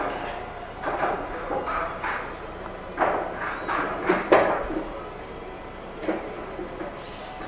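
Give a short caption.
Scattered knocks and clacks of pool balls at a low level, including the clatter of balls being gathered and racked in a triangle.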